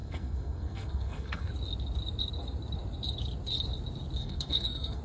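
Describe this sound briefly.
Wind rumbling steadily on the microphone on an open shoreline.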